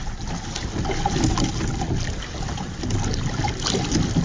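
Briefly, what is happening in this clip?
Wind buffeting the camera's microphone, with choppy sea water slapping against a small outrigger boat's hull; a loud, uneven low rumble that rises and falls.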